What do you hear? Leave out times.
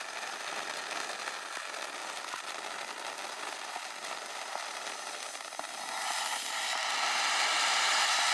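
Pick Me consumer ground fountain spraying sparks.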